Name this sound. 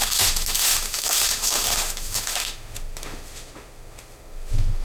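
card pack wrapper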